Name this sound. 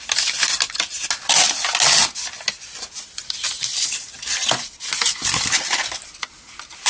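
paper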